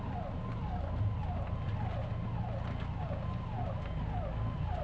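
Police vehicle siren sounding a repeated falling tone, about one and a half sweeps a second, over a steady low rumble.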